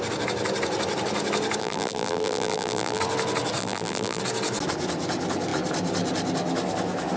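Hand saw cutting through a wooden knife handle clamped in a vise: a steady run of rapid back-and-forth rasping strokes.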